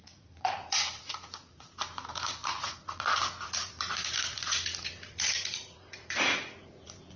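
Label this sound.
cup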